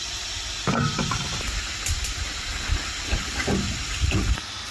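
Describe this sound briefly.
Kitchen knife knocking and tapping on a round wooden chopping block as a banana blossom is sliced: a few scattered knocks.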